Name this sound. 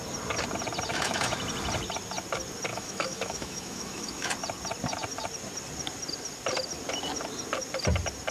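insects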